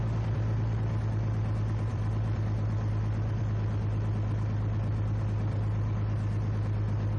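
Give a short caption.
Repeated short bursts of automatic machine-gun fire over a low engine rumble.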